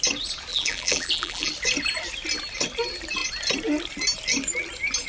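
A thin stream of water pouring from a small pipe spout and splashing into a shallow pebble-lined pool, with a steady gurgling trickle.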